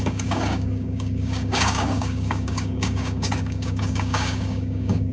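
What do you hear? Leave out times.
Plastic privacy window film crinkling and rubbing in short scattered rustles as it is smoothed onto a window pane by hand.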